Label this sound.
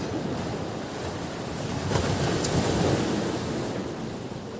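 ocean waves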